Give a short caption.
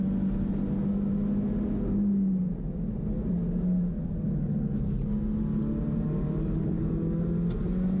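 Pontiac Solstice race car's engine heard from inside the cabin, driven hard on track: the engine note climbs and falls in pitch again and again with acceleration and slowing.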